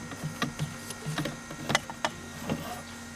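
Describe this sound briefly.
Scattered light clicks and taps of a metal socket extension and hands working a loosened injection control pressure sensor out of a diesel engine's valve cover.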